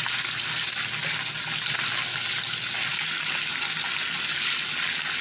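Chipped dried beef frying in melted butter in a cast iron skillet: a steady crackling sizzle, with the soft sounds of a spatula stirring it through the pan.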